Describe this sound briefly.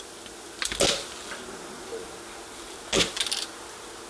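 Diagonal wire cutters stripping the insulation off the 22-gauge conductors of NuTone IW3 intercom cable, one wire after another.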